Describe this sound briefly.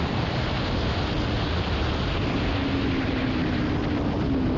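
Kawasaki Ninja 400 parallel-twin engine pulling at speed under heavy wind buffeting on the microphone. The engine note rises and falls several times as the rider accelerates and eases off the throttle.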